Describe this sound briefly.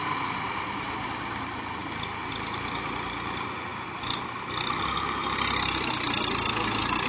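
Massey Ferguson 240 tractor's three-cylinder diesel engine running under load while it manoeuvres a heavily loaded brick trolley. The revs rise and fall.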